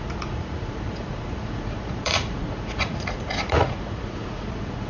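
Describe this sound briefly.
A few sharp clicks and taps of small metal hand tools, tweezers and needle-nose pliers, handled against a plastic model base.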